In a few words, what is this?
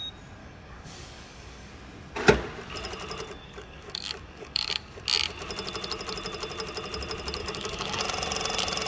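sewing machine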